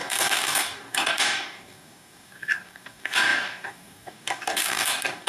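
Multical mechanical calculator clicking and clattering as its carriage is shifted and its crank turned: several short bursts of ratchety clicks, with one sharp ringing click about three seconds in.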